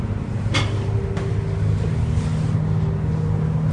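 Schindler 300A hydraulic elevator car in motion: a steady low hum inside the cab, with a single sharp click a little under a second in.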